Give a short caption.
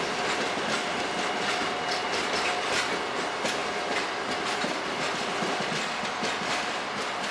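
Passenger coaches of a departing train rolling past at low speed.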